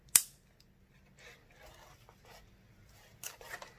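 A dry bag's plastic side-release buckle snaps shut with one sharp click, followed by soft rustling as the bag is handled and a few lighter clicks from the buckle near the end.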